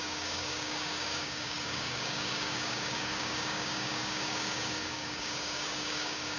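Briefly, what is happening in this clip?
Mytee Lite 8070 carpet extractor running steadily, its vacuum motor giving a constant rush with a steady hum.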